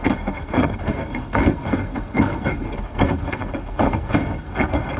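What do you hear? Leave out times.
Hotpoint WMFUG 942 front-loading washing machine on its wash tumble, with wet laundry and water sloshing and splashing in the turning drum as the water heats towards 60°. A faint steady whine runs under the splashing.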